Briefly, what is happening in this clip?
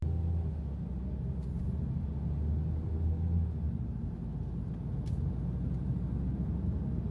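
A car's cabin: first a low steady hum with scattered clicks and knocks.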